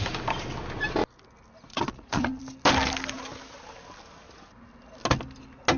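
A car tyre crushing objects in several short cuts: a string of sharp cracks and breaking sounds, the loudest about three seconds in, and near the end two quick pops as soda cans burst under the wheel.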